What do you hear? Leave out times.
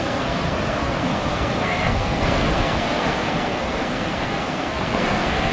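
Ocean surf breaking and washing up a sandy beach.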